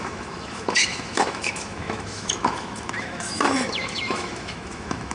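Tennis balls struck by racquets and bouncing on a hard court during a rally drill: a series of sharp pops at irregular intervals, about six in all.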